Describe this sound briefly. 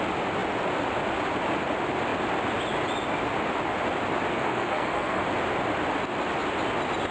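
Flood-swollen mountain stream rushing over rocks: a loud, steady rush of water, running high after flooding. A few faint high chirps come through now and then.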